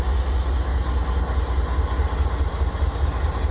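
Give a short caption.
Diesel-electric freight locomotive moving slowly past, its engine running steadily with a heavy low rumble.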